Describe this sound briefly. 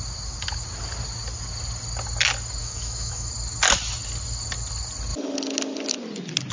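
Crickets chirping steadily while 12-gauge shells are thumbed into the tube magazine of an Aksa S4 semi-automatic shotgun, a Benelli M4 clone.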